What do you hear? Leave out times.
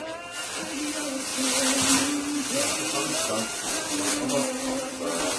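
Plastic bag rustling and crinkling as it is handled, over a continuous low hum that wavers and steps in pitch.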